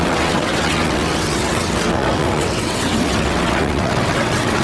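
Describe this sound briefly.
Water jets from an IBC wash station's spray head blasting the inside of a plastic IBC tote, with the wash pump running.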